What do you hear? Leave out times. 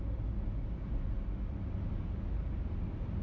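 A car cruising on an expressway: steady, deep rumble of tyres on the road and engine, even and unbroken throughout.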